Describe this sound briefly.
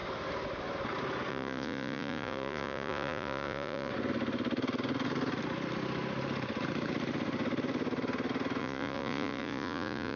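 Husqvarna 701 motorcycle engine running while riding a dirt trail, revs rising and easing several times with the throttle, over a steady hiss of wind and tyres.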